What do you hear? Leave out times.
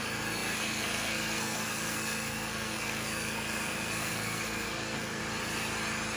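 Pressure washer running, a steady motor hum under the hiss of its spray.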